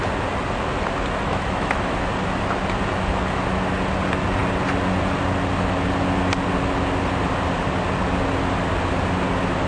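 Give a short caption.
Steady rush of falling water from the Sirithan waterfall.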